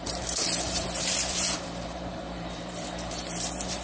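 A single light knock about half a second in, then a few faint handling sounds, over a steady low hum.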